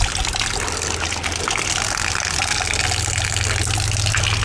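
Stream water splashing and pouring as a cloth T-shirt net is dipped into a shallow stream and lifted out, water draining through the fabric. A sharp tick stands out near the end.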